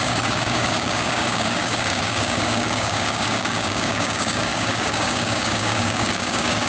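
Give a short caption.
Supercharged nitromethane-burning fuel altered drag racing engines running at a steady, loud idle.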